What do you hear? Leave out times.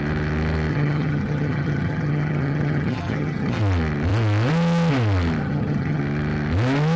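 Two-stroke gas engine of a Redcat Rampage MT 1/5-scale RC monster truck, heard up close from a camera mounted on the truck. It runs at high revs with the throttle chopped and reopened.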